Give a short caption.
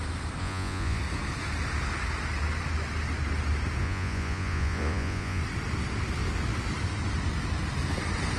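Cars and trucks driving slowly through a flooded intersection: tyres swishing and splashing through standing water over a steady wash of water and traffic noise. A low engine rumble swells a couple of times as heavier vehicles pass.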